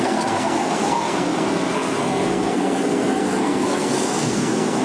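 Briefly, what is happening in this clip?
Several stock car engines running hard together as a pack of figure-8 race cars laps the track, a steady loud mix with engine pitches rising and falling.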